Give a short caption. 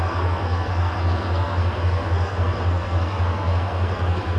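An approaching freight train's two EMD SD40-2 diesel locomotives, their two-stroke V16 engines a low drone that grows louder.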